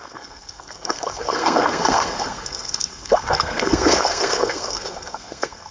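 Water splashing and trickling, swelling twice in the middle, with small clicks and gurgles.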